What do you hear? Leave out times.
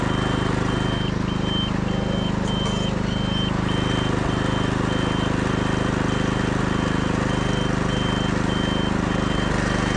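OREC Weedman SJ800 riding paddy weeder's engine running steadily.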